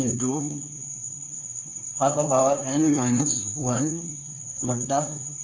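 A cricket trilling steadily at a high pitch in the background, with a man's voice speaking in short stretches over it.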